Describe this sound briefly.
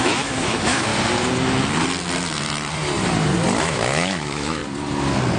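Several motocross dirt bike engines revving up and easing off as they ride the track. The engine notes overlap, their pitch climbing and dropping over and over.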